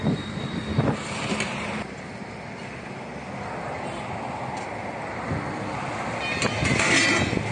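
Steady road traffic noise, with a few sharp clinks of a steel ladle against steel serving pots about a second in and again, louder, near the end.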